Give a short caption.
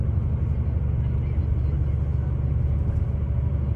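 Coach bus driving on the highway, heard from inside the cabin.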